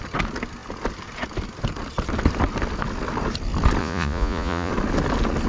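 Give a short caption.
Giant Reign full-suspension mountain bike ridden over rocky dirt singletrack: tyres crunching on dirt and stones, with many clicks and rattles from the bike over the bumps and a low rumble underneath.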